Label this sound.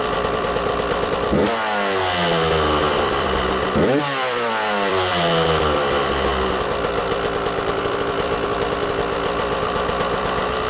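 motorcycle engine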